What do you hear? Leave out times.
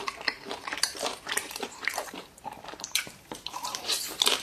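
A person chewing and biting food close to the microphone, ASMR-style: an irregular run of short clicks and smacks from the mouth.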